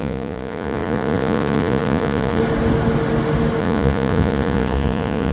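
Belt-driven rooftop exhaust fan running with a steady hum over the rush of moving air. Its motor's adjustable sheave has been opened out so the fan spins slower and the motor draws less current.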